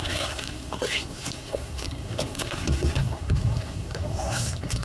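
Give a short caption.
A small smallmouth bass being reeled in and lifted from the water.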